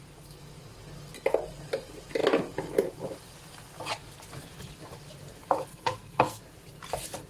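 Wooden spatula stirring chopped vegetables in a wok, with irregular scraping and knocking strokes against the pan.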